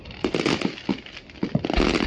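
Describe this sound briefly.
Aerial firework shells bursting overhead.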